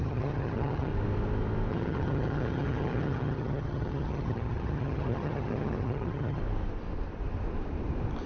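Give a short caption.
Motorcycle running on the road at speed, with a steady rush of road noise.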